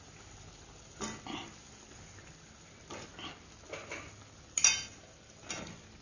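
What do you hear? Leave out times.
Slotted metal ladle scraping and stirring boiled gooseberry pieces into a hot spiced masala in a kadai: a series of separate scraping strokes.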